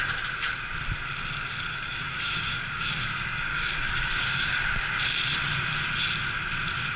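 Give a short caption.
Wind buffeting the microphone over steady road and tyre noise from a bicycle ridden along a street at speed. The hiss swells and eases with speed.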